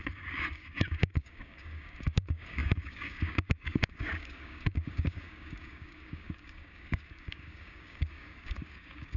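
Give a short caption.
A rider sliding downhill through powder snow: a rushing hiss and scrape of snow, broken by frequent irregular knocks and bumps as the camera is jolted.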